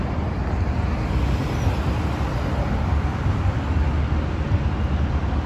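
Steady city street traffic noise, a low rumble of passing cars and buses.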